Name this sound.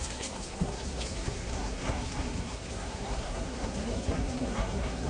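tap water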